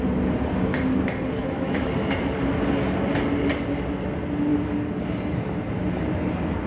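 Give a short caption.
Electric passenger train with a red locomotive running past alongside the platform. Its wheels rumble and give a few clicks, under a steady hum from the train's electrics.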